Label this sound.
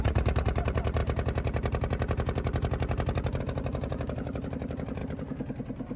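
boat engine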